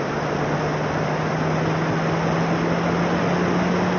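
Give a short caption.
Onboard sound of a Formula Silverstone single-seater's 1.6-litre Ford Duratec four-cylinder engine under heavy wind rush.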